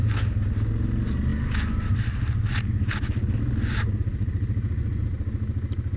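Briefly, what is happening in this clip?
Yamaha 700 ATV engines running at low speed, a steady low hum.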